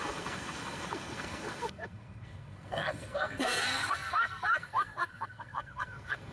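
A person laughing hard in a quick run of short, high, squeaky bursts, starting about two and a half seconds in. Before that, a steady rush of wind and surf, cut off suddenly about one and a half seconds in.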